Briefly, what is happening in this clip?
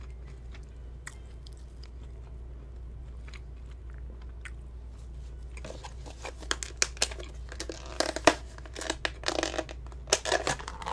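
Close-miked chewing and mouth clicks from a person eating a McDonald's hamburger and fries.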